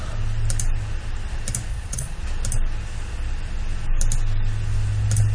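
Computer mouse clicking as faces are selected one by one: a string of short, sharp, irregularly spaced clicks over a low steady hum.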